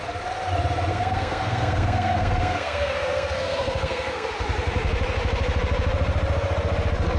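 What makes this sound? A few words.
engine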